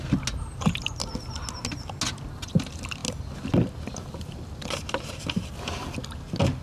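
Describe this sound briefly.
Hands squeezing and rubbing lumps of dried curd in water in a glazed ceramic bowl to dissolve it. Quiet sloshing with scattered sharp knocks at irregular intervals.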